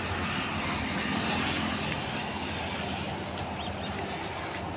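A motor vehicle engine running steadily, a low even hum under a rushing hiss.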